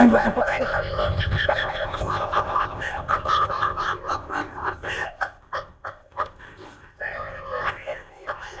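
People laughing and giggling in quick repeated bursts, strongest in the first few seconds and then coming in shorter fits.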